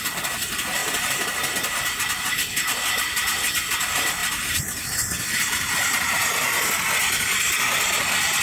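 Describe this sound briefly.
A live-steam mill engine with a 3-inch bore, 4-inch stroke and flyball governor, fed from a small vertical boiler.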